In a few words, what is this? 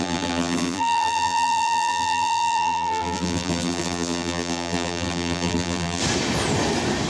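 passenger train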